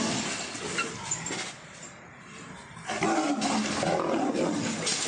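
A lion and tigers fighting, growling and roaring in two loud bouts with a short lull in the middle.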